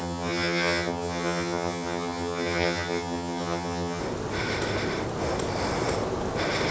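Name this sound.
breathing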